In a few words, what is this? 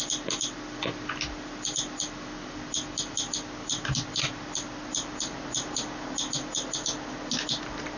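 mouse clicks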